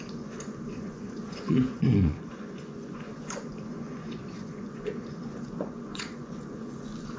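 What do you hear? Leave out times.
A man chewing and biting into a Wendy's Triple Baconator bacon cheeseburger.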